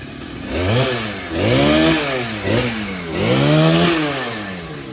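Large two-stroke chainsaw revved in repeated throttle blips, its pitch climbing and falling back each time, with the longest and loudest rev near the end. It drops back toward idle between blips.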